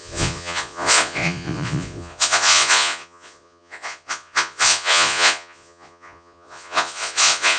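Screwdriver turning out the plastic housing screws of a Makita DTM50 cordless multi-tool, with several short scraping, clicking bursts and handling knocks, the loudest about two and a half seconds in.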